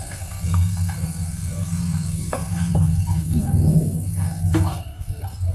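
Wooden spatula stirring and scraping a wet tomato masala in a non-stick frying pan, with a few light knocks against the pan over a steady low hum.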